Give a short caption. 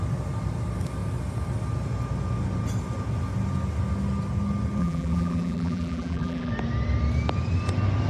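Cabin noise of a CRJ-900 regional jet with its rear-mounted General Electric CF34 turbofans running: a steady hum with a held whine.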